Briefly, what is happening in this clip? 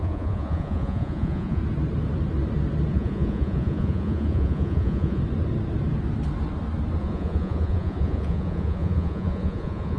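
Steady low rumble of a Shinkansen N700A high-speed train running, heard from inside the car.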